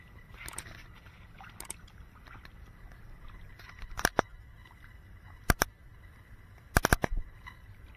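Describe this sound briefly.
Outdoor wind rumbling on the microphone, with footsteps splashing and squelching through muddy puddles.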